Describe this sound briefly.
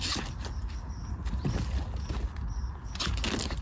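Metal digging blade chopping and prying at bamboo shoots in leaf litter and soil.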